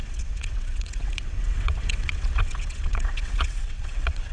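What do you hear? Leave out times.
Skis sliding over packed snow, with many short irregular scrapes and clicks from the edges, over a low wind rumble on the microphone.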